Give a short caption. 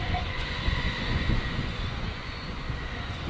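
JR E231 series ten-car electric train running away over the rails, its rumble fading steadily.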